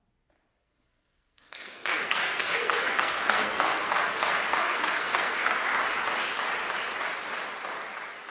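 Audience applause breaking out after a short hush, less than one and a half seconds in, then holding steady and thinning out near the end.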